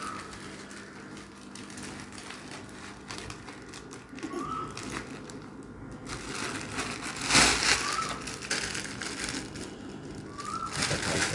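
Plastic courier mailer and packaging crinkling and rustling as it is cut open with scissors and handled, with louder bursts of crinkling about seven and eleven seconds in.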